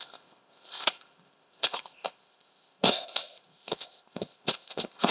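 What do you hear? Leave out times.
Clear plastic jar being handled: its lid is worked off and the jar is put down on sandy ground, giving a series of sharp plastic clicks and knocks.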